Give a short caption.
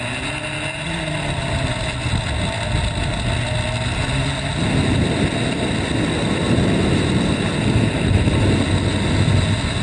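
Quadcopter's four electric motors and propellers whirring, heard from on board, with the pitch shifting as motor speeds change.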